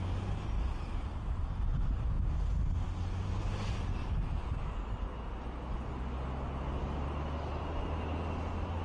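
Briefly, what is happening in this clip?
Airbus A380-861 on final approach, its four Engine Alliance GP7200 turbofans growing steadily louder as it comes in low overhead.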